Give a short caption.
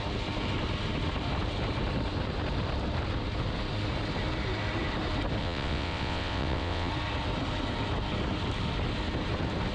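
Derny pacing motorbike's engine running steadily just ahead, mixed with heavy wind rush on the microphone at racing speed.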